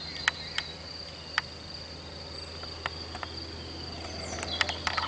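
Crickets singing: a faint, steady, high-pitched trill, with a few short faint clicks scattered through and bunched near the end.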